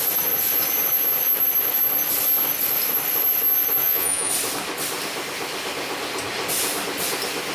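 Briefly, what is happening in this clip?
Servo coil cut-to-length machine running with a steady mechanical clatter and hum.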